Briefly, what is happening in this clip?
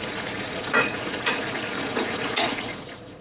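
A spatula scraping and stirring chicken livers and gizzards in a wok of simmering sauce.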